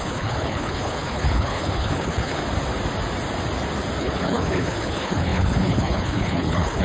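Steady rushing noise of a shallow river flowing over rocks.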